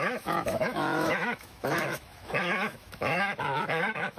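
Cormorants calling while being hand-fed fish: a string of wavering calls, each under a second, with short gaps between them.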